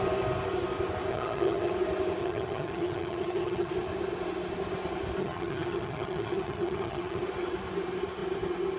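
Loaded freight wagons of a Class 70–hauled train rolling past. It is a steady drone with a low hum that slowly fades as the train draws away.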